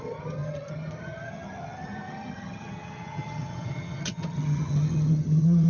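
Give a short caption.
Bell 206 JetRanger III's Allison 250-C20 turboshaft engine starting, heard from inside the cockpit. A rising starter whine spools up.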